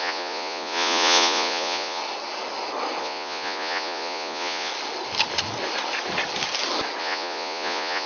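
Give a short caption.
Dry grass and leaves rustling as stinging nettle tips are picked by a gloved hand.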